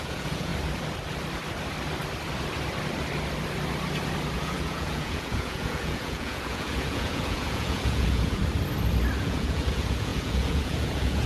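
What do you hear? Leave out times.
Heavy thunderstorm rain pouring steadily.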